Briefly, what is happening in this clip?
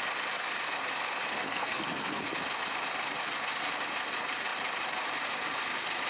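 Heavy machinery engine running steadily at a constant speed.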